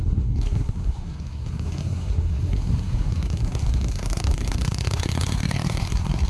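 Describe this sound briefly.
Harley-Davidson V-twin motorcycle being ridden, its engine running steadily.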